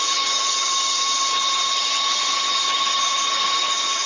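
Vacuum cleaner with a brush nozzle running steadily, a high motor whine over the rush of suction air, as it sucks dust out of an opened laptop.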